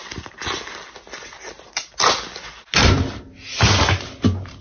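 Camera being handled and set in place: several sharp knocks and thumps with rustling between them, loudest from about two seconds in.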